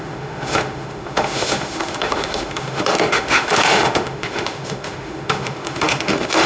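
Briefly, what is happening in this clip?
Clear plastic blister tray crackling and clicking in irregular bursts as hands flex and pry it open to free a diecast model jet.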